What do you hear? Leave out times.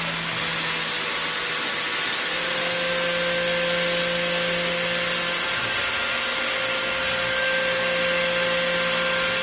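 Tormach CNC mill's spindle running a small end mill through aluminium during 3D surfacing.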